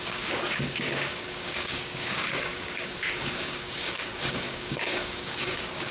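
Hands tossing shredded lettuce and grated carrot in a plastic bowl: soft, irregular rustling and crunching, with a few louder rustles, one just after the start and one about two-thirds of the way through.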